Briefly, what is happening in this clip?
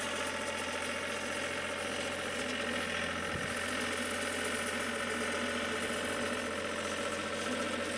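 John Deere 5310 tractor's three-cylinder turbo diesel engine running steadily at low speed as the tractor is driven, its pitch dipping and rising slightly now and then.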